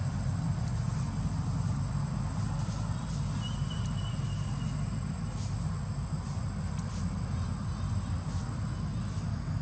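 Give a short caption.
Outdoor ambience: a steady, high-pitched insect whine over a low, steady rumble.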